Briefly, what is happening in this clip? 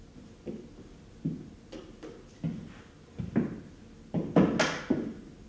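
A string of irregular knocks and thuds, about a dozen, each with a short ringing tail.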